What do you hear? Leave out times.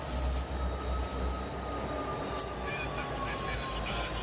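CSX SD60 diesel locomotives passing slowly, engines rumbling.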